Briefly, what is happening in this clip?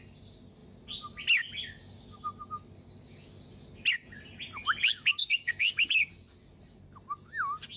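Caged red-whiskered bulbul singing short, bright whistled phrases.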